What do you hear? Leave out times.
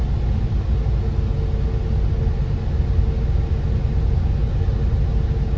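A public bus's engine idling while the bus stands still, giving a steady low rumble heard from inside the bus.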